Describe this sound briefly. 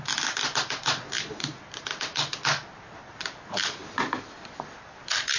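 Quick runs of small sharp clicks and crackles in several spells as a glued joint between a 3D-printed resin dovetail and a timber block is bent apart by hand: the wood glue is letting go of the resin, while the resin itself does not crack.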